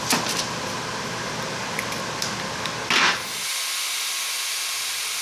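Spring clamps being taken off a freshly glued knife handle: a few light clicks, then a louder brief clatter about two and a half seconds in, over a steady hiss.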